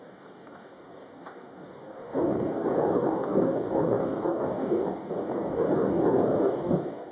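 Thunder after a nearby lightning strike: a sudden loud rumble breaks in about a third of the way in, rolls on for about five seconds and eases off near the end. Faint rain is heard before it.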